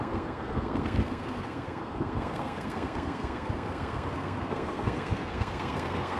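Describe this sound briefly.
Vehicle driving on a rough unpaved dirt road: a steady rumble of tyres and road with fine rattling, mixed with wind buffeting the microphone, growing gradually louder.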